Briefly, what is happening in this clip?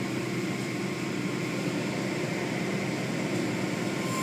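Automatic tunnel car wash running: a steady drone of its machinery with the hiss of water and foam spraying on the rotating cloth curtains.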